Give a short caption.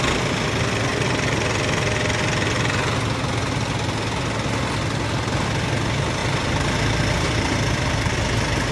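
Diesel dump truck engine running steadily at low revs.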